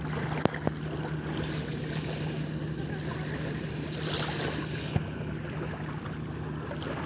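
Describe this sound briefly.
Small waves lapping and splashing against an outrigger boat's hull and floats in shallow sea, with wind on the microphone. A steady low hum runs underneath, and occasional short knocks and splashes stand out.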